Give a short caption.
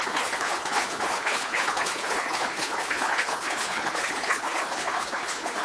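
A small audience applauding.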